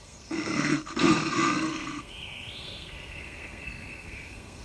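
Brown bears roaring: a harsh, rough roar about half a second in, broken briefly near the one-second mark, then running on to about two seconds. After it comes a fainter, steady, high-pitched hum.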